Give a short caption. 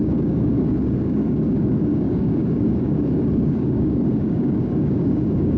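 Steady cabin noise of a Boeing 757 airliner climbing after take-off, heard inside the cabin from a window seat over the wing: an even, low-pitched wash of engine and airflow noise that does not change.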